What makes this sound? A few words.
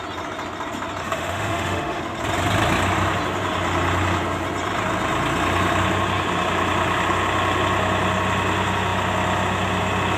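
tractor engine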